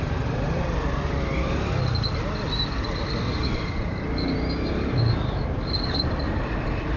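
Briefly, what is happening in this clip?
Motorcycle riding along a city road: steady engine and road noise with wind on the helmet-mounted microphone, and light traffic passing.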